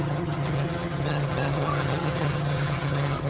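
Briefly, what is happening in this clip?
A fishing boat's engine and hydraulic gurdies run with a steady low drone and constant hum tones.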